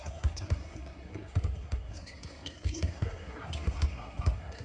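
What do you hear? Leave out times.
Several basketballs bouncing on a hardwood court at irregular intervals.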